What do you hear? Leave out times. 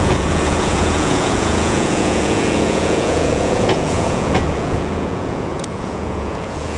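Northern Ireland Railways Class 3000 diesel multiple unit pulling into a station platform, its underfloor diesel engines running with a steady hum and a few sharp clicks from the wheels on the track.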